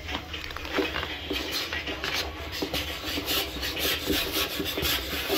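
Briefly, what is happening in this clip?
Hands rolling a ball of soft dough on a wooden board, a series of short, soft rubbing strokes.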